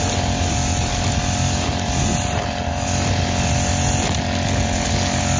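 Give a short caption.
Backpack brush cutter's small engine running at a steady speed while its cutting head works through tall grass.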